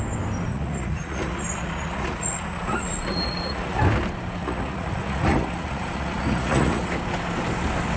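Automated side-loader garbage truck's diesel engine running steadily as the truck pulls up beside the curbside carts, with a few knocks and clanks around the middle.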